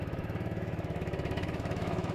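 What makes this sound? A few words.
boat engine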